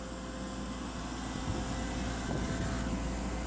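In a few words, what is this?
road roller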